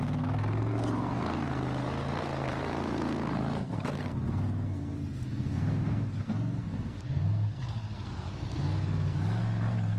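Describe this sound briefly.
Off-road prototype buggy's engine revving up and down under load as it climbs steep dirt slopes, its pitch rising and falling again and again.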